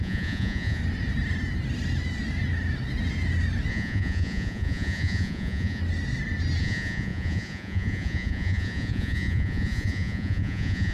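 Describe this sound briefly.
A flock of seabirds calls constantly, many overlapping cries. Surf rumbles underneath, and wind buffets the microphone.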